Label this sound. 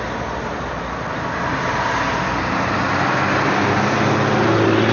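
bus traffic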